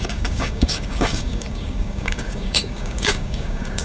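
Chisel-tip felt marker faintly scratching across paper as a word is written. Near the end come two sharp clicks about half a second apart.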